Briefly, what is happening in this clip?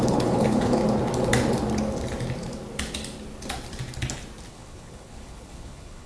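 Typing on a computer keyboard: irregular bursts of key clicks.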